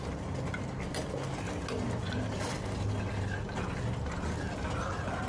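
Steel measuring spoon clinking and scraping in a small steel bowl while gelatin is stirred and melted over a double boiler, with a few sharp clinks over the steady bubbling of water boiling in the pot beneath.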